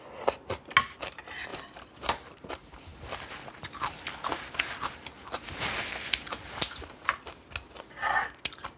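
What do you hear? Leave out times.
A person eating close to the microphone: chewing and crunching bites of spicy stir-fried noodles and kimchi, with many short sharp mouth clicks and smacks at an irregular pace.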